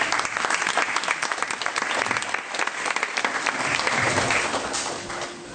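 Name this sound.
audience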